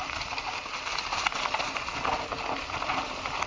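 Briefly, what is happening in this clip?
Enduro mountain bike riding downhill on a forest trail: tyres rolling and crunching over dry leaves, dirt and loose stones, with the bike rattling and knocking over bumps.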